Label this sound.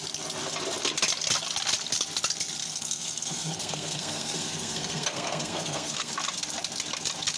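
shredder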